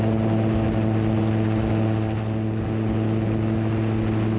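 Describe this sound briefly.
Edra Super Petrel 100's 100 hp Rotax 912 engine and pusher propeller running steadily at climb power, a little under full throttle, just after takeoff, heard from the cockpit.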